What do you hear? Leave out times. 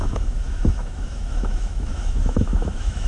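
Wind buffeting the microphone as a steady low rumble, over the hiss and scrape of skis or a snowboard sliding down a snowy run.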